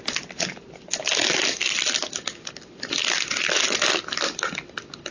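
Clear plastic wrapping on a wax melt crinkling as it is handled and opened, in irregular bursts, loudest about a second in and again from about two and a half to four seconds in.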